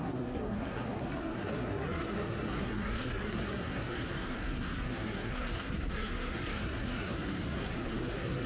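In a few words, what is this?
surf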